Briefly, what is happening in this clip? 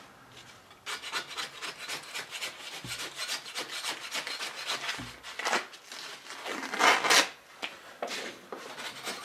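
A hand scraper scraping the old, failed fabric backing and glue off the wooden slats of tambour doors. It goes in runs of short, rapid strokes, with louder, longer strokes now and then.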